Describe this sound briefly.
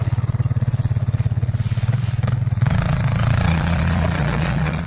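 ATV engine running under load as it tows a riding lawn mower on a strap, with a fast, even firing pulse.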